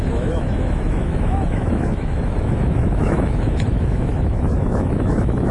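Wind buffeting the microphone on the deck of a moving ferry: a steady low rumble with the ship's running noise underneath.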